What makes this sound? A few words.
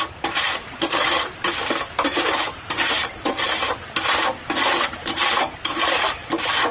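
stirring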